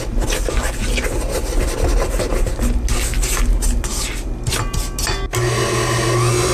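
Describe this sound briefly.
KitchenAid Classic Plus tilt-head stand mixer running steadily with its flat beater creaming cookie dough.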